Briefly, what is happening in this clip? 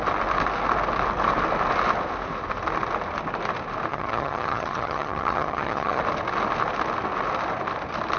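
Heavy rain pelting the windscreen and roof of a moving car, heard from inside the cabin, as a dense steady hiss with tyres on the flooded road.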